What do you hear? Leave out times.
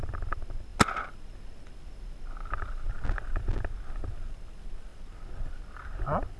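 Paintball markers firing: scattered sharp pops.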